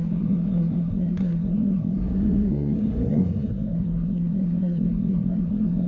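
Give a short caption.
2005 Yamaha YZF-R1's inline-four with straight-pipe exhaust idling steadily, loud.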